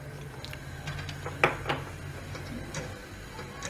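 A few faint, short clicks over a low steady hum, from a steel pan of thick white sauce simmering on a lit gas burner.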